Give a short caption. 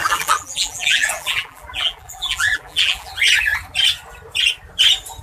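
Zebra finches calling.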